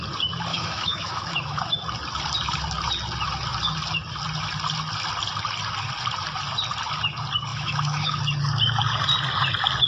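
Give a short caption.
Continuous splashing and sloshing from a mass of carp and koi crowding and thrashing at the water surface, with many short high chirps through it.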